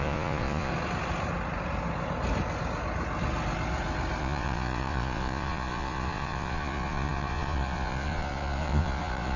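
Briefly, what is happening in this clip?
John Deere 8200 tractor's diesel engine idling steadily.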